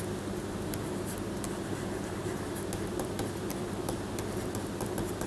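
Stylus tapping and scratching on a tablet screen during handwriting: a scatter of light, sharp clicks, most of them in the second half, over a steady low electrical hum.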